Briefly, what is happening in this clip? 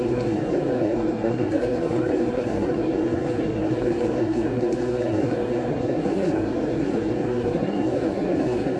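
Steady cockpit noise from an airliner flight simulator on approach: the simulated engine and airflow hum runs evenly throughout.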